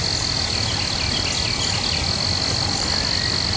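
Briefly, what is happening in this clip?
Frogs calling in a chorus.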